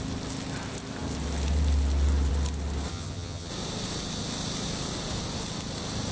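Takoyaki sizzling on a hot griddle, a steady hiss over a low machine hum. A deeper hum swells for about two seconds near the start.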